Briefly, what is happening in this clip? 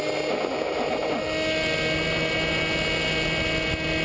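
Electric motor and propeller of a radio-controlled foam plane spinning up quickly from rest to full throttle for takeoff.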